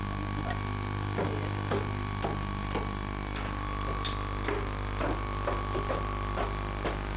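Footsteps on a wooden floor, about two light knocks a second from about a second in, over a steady electrical hum.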